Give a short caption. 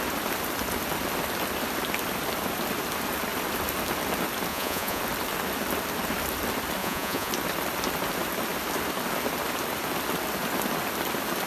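Steady rain falling on a forest, an even hiss with a few single drops ticking louder now and then.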